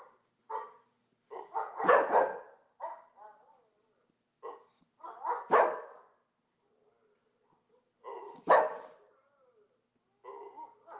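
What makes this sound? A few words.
dog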